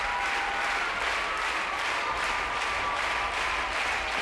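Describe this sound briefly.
Sustained applause from a large theatre audience at a curtain call, steady throughout, with a few voices calling out over it.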